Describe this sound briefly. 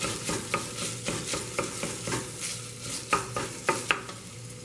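Diced vegetables and tomato paste sizzling in oil in a stainless steel saucepan while a wooden spoon stirs and scrapes against the pan bottom in quick strokes. The stirring comes in two spells.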